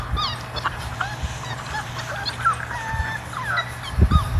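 Five-week-old Labrador Retriever puppies giving many short, high whimpers and squeaks as they play. There are a few low thumps a little past four seconds in, the loudest sounds.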